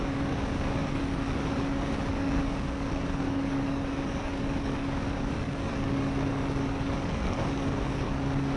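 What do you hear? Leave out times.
E-flite Apprentice RC trainer's electric motor and propeller running steadily in flight, heard through a camera mounted on the plane, with wind rushing over the microphone. The hum holds a steady pitch.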